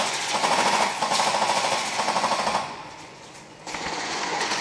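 Airsoft electric guns firing full-auto, a rapid clatter in several bursts, falling quieter about three seconds in.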